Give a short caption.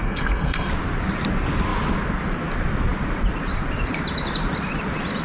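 Wind rumbling on the microphone out on open water.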